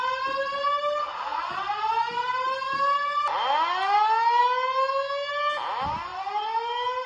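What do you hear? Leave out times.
Fire alarm voice evacuation speakers on a Simplex 4100ES system sounding the whoop tone.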